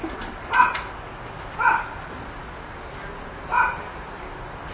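A young puppy barking: four short, high-pitched barks roughly a second apart, the last after a longer pause.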